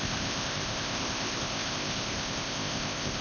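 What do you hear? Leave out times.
Large waterfall plunging into a rocky pool, its roar and the churning rapids making a steady, even rush of white noise.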